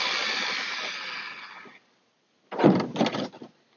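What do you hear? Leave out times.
Magnetic-base drill running steadily with a high whine as it drills a bolt hole through a cast-iron tractor flywheel.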